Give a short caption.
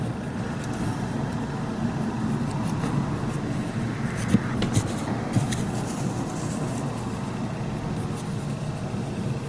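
Steady low background rumble with a few light clicks and taps as plastic toy horse figures are handled and set down on a tabletop.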